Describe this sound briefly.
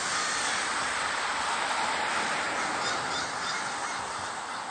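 A large flock of American crows at their roost, many birds cawing over one another in a continuous din.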